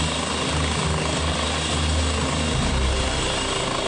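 Eurocopter EC135 trauma helicopter's rotor and turbines running at take-off power as it lifts off the ground. The sound shifts about three seconds in as it rises.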